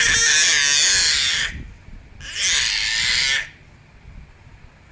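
A baby screaming: two loud, high-pitched screams, the first breaking off under two seconds in and the second, after a short pause, lasting about a second.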